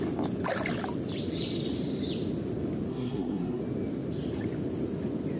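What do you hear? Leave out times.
Outdoor ambience: birds chirping again and again over a steady low rumble.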